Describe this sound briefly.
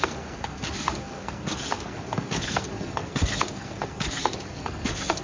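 WT22 double-wall paper cup machine running at production speed.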